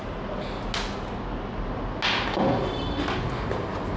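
Unboxing handling noises: a few light clicks and knocks as a smart speaker's plastic power adapter, cable and cardboard box are handled, the loudest about two and a half seconds in, with fainter ticks after.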